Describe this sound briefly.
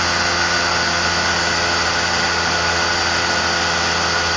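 The pusher engine and propeller of a Ramphos amphibious microlight trike running steadily in flight, with a constant drone of engine tones over a rush of air.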